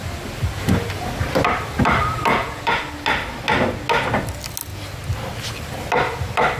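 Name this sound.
hammer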